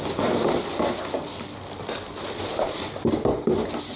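Rustling and scraping of packaging as hands rummage inside an open cardboard box, with a few light knocks a little past the three-second mark.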